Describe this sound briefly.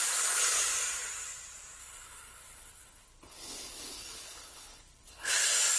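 A woman breathing deeply and audibly, paced to a slow crunch exercise.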